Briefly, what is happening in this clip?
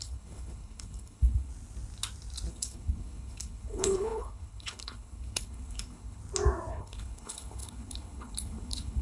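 Five-week-old British Shorthair kitten eating soft shredded meat: faint, quick, wet chewing and smacking clicks.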